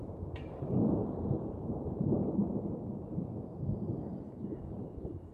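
Wind buffeting a phone microphone on an open chairlift ride: low rumbling gusts that swell and fade every second or so, easing off near the end.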